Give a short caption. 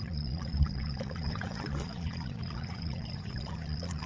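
A boat motor idling with a steady low hum, under light water splashing and trickling against the hull.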